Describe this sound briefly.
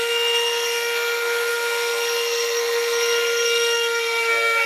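Handheld trimmer router running at speed with a steady high whine, its bearing-guided bit trimming the overhanging edge of a mica laminate sheet flush with the countertop.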